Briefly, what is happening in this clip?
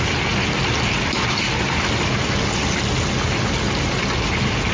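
Breaded chicken pieces deep-frying in a wok of hot oil, giving a steady sizzling bubble. A few sharp metal clinks come through it.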